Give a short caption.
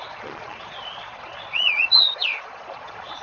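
Pied bush chat (jidengan) singing.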